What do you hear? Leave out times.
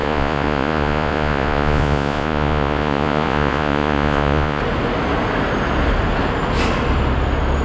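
Heavy truck's diesel engine running steadily.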